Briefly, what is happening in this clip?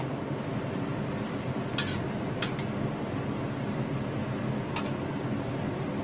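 A metal spatula clinks a few times against a black wok as squid and cabbage are stirred.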